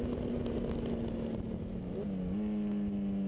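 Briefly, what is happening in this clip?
2004 Honda CBR1000RR's inline-four engine through a Micron full exhaust line, heard from on board.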